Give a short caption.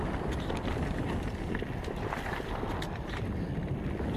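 Santa Cruz V10 downhill mountain bike riding fast down a rough dirt trail. Tyres roll over dirt and dry leaves while the chain and frame rattle and knock over bumps. Heavy wind rumble lies on the action camera's microphone throughout.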